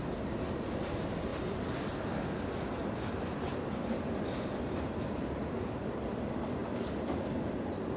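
Freight train's hopper cars and boxcars rolling past: a steady rumble of steel wheels on the rails with light clicking.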